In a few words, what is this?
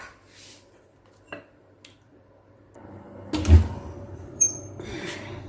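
oven door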